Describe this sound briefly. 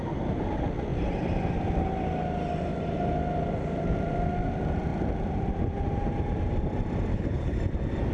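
Go-kart engine running at speed, its pitch rising and falling repeatedly as it accelerates and slows, over a constant loud rushing noise.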